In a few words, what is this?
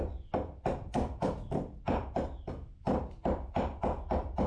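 hatchet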